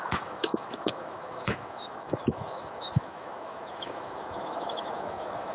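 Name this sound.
football kicks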